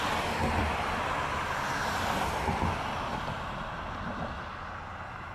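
Road traffic: a car driving past and away, its tyre and engine noise slowly fading, with two brief low thumps about a half and two and a half seconds in.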